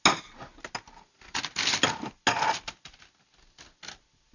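Soft, irregular taps and rustles of hands pressing and rolling baguette dough on a floured worktop, with a few small clicks.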